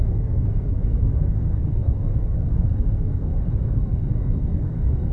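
Steady low rumble of an airliner cabin in flight: even engine and air noise, with no distinct events.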